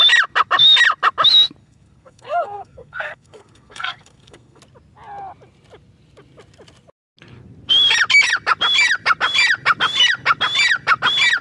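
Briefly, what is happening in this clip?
Grey francolin calling: long runs of loud, rapidly repeated notes.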